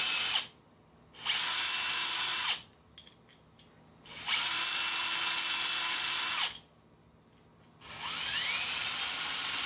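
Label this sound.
power drill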